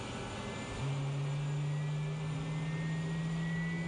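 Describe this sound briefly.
Boeing 747-400 jet engine spooling up during start on pushback.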